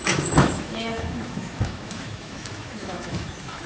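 A few sharp knocks, the loudest about half a second in, over quiet murmuring voices in a hall.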